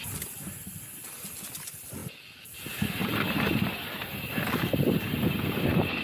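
Mountain bike riding a loose, dusty dirt trail: tyres hissing and crunching over the dirt. It gets louder and rougher about two and a half seconds in.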